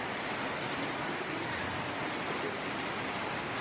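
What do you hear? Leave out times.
Heavy downpour: loud, steady rain coming down hard on wet concrete and roofs.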